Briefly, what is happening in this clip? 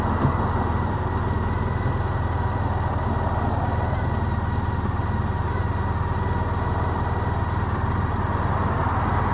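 2010 Triumph Bonneville T100's parallel-twin engine pulling away and accelerating.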